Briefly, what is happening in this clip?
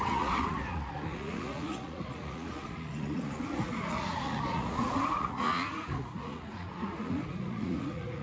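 Red BMW E30 doing burnout donuts.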